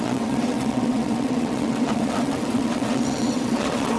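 A steady low hum under faint hiss.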